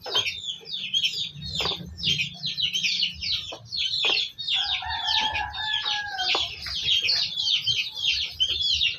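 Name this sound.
rooster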